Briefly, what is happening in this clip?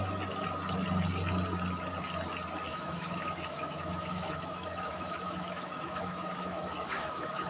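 Chicken pieces deep-frying in a wok of hot oil.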